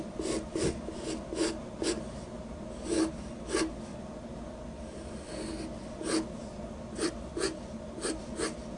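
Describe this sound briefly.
Pencil on paper, making quick short sketching strokes in irregular runs of a few strokes at a time.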